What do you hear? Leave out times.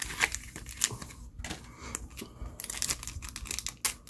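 Plastic wrapper of a Bakugan trading-card booster pack being torn open and crinkled by hand, in quick sharp crackles.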